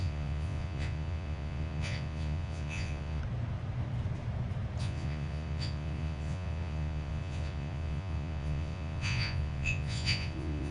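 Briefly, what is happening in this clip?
Scattered light clinks of chopsticks against small porcelain dishes.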